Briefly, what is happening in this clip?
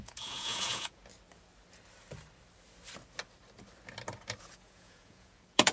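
Cordless driver spinning out the bolt that holds the key port in the dash.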